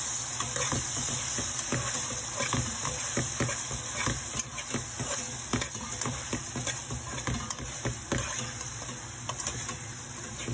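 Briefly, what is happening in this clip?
Brown beans sizzling in oil and spices in a metal pot while a metal spoon stirs them, scraping and clicking against the pot.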